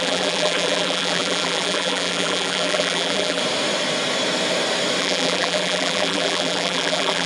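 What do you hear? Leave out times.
Glassblower's bench gas torch burning with a loud, steady rush of flame as it heats glass tubing for blown-glass Christmas spheres.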